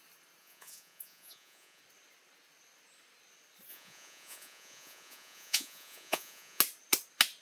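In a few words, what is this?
insects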